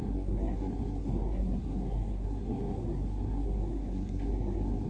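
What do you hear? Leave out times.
Kitten purring close up: a continuous low rumble "like a motorbike".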